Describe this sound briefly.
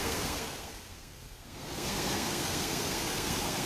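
Tammermatic T700 Turbo rollover car wash in its brush-wash stage: rotating brushes and water spray washing over the car, a steady rushing hiss over a low machine hum.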